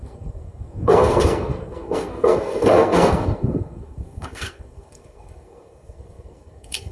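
Handling noise: two rough scraping, rustling sounds, one starting about half a second in and a longer one just after, then a faint tick and, near the end, a single sharp click.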